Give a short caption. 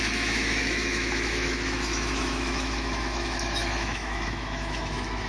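Ursus C-360 tractor's four-cylinder diesel engine running steadily under load while pulling a field cultivator.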